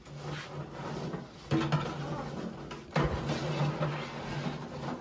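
Metal tongs and fried pieces clacking against a steel tray, with two sharp knocks about a second and a half apart, over a steady hiss.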